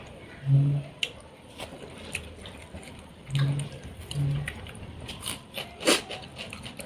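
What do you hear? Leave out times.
A person eating fried fish and rice by hand: soft chewing and mouth clicks throughout.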